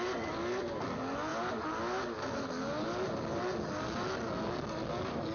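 Drift car doing victory skids: its engine revs rise and fall over and over as the rear tyres spin and screech, pouring out tyre smoke.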